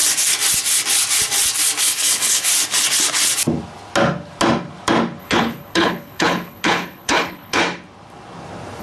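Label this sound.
chisel on wood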